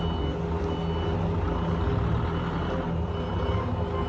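Forklift engine running steadily while its reversing alarm beeps, short high-pitched beeps repeating a little under once a second.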